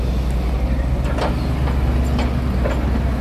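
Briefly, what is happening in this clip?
Crawler excavator's diesel engine running steadily under load while it digs and swings.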